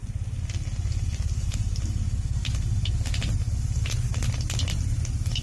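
Cumin seeds spluttering in hot oil: irregular sharp pops and crackles, more of them after the first second, over a steady low hum.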